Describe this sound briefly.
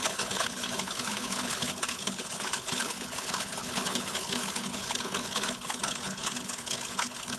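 Heavy wind-driven rain in a severe thunderstorm, the drops pelting in a dense, rapid patter over the rush of strong wind.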